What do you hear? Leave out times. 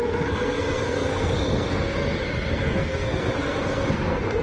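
Electric go-kart motor whining.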